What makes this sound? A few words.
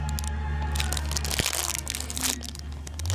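plastic wrapper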